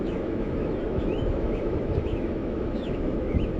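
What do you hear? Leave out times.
Interior of an ES2G Lastochka electric train: a steady low rumble with many short high chirps.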